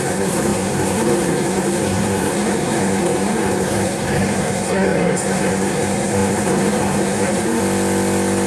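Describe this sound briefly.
Compressed-air paint spray gun hissing as it lays a coat of paint, over the steady running hum of an air compressor.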